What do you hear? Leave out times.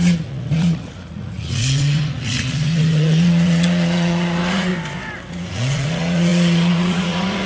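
Lifted Jeep Cherokee XJ race jeep's engine revving up and falling off again and again as it runs through a dirt slalom course. It goes in long swells of rising and dropping pitch.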